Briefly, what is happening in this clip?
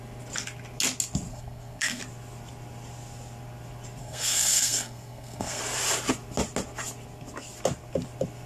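Hands quietly handling plastic fashion dolls and toy accessories: scattered light clicks and taps, and two brief rustles.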